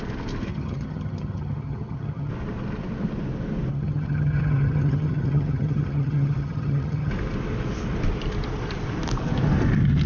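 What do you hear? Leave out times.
Automatic car-wash brushes and water spray heard from inside the car.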